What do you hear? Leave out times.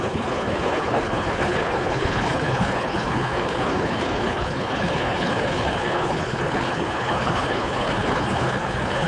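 Class 185 diesel multiple unit, with its Cummins diesel engine, running past along the platform, its engine and wheels on the rails giving a steady rumble under the station roof.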